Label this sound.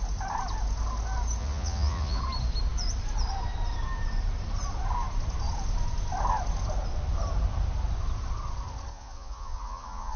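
crane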